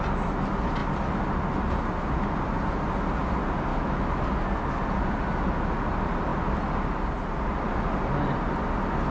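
Steady cabin noise of a Boeing 777-300ER in flight: an even rush of airflow and engine noise at a constant level, heaviest in the low end.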